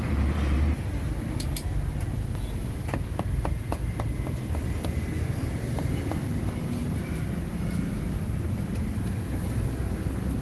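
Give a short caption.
Cleaver chopping roasted pork on a wooden chopping block in quick repeated strokes, in bursts, over a steady rumble of passing traffic.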